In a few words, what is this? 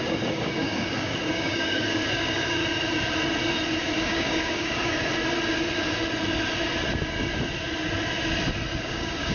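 freight train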